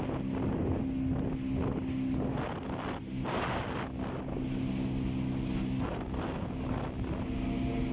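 Motorboat's 115 hp motor running steadily at speed, with wind buffeting the microphone and water rushing past the hull. Near the end a second, higher engine tone joins as a GSX 800 jet ski runs close alongside.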